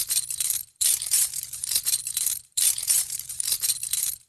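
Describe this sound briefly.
A bunch of metal keys on a key ring jingling and clinking.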